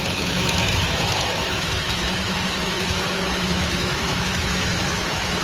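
N scale model train running on the track: a steady, faint rolling hiss of small wheels on rail with a low motor hum underneath.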